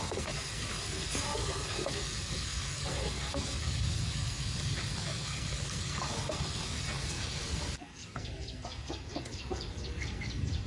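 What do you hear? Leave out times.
Firewood crackling in a clay stove, with sharp pops scattered through, under a pot of sticky rice that is simmering and being stirred with a wooden spoon.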